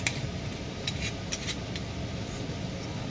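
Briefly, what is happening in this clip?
A few small clicks as the cap is handled on a glass bottle.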